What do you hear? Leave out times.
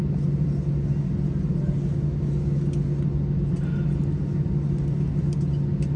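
Airliner cabin noise on the ground after landing: a steady engine hum and rumble, with a few sharp rattles and clicks.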